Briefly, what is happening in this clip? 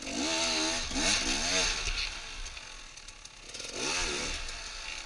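Enduro dirt bike engine heard close up from the rider's helmet, revving up and down in short repeated bursts as it picks its way along a rocky trail. Occasional knocks and clatter come from the bike over the rocks.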